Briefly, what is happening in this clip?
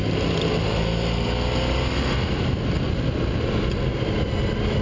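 Sport motorcycle riding at speed, its engine running under heavy wind rush on the low-mounted camera's microphone. The engine note climbs in pitch several times as the bike accelerates, over a steady low drone.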